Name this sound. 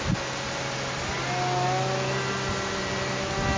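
RC airplane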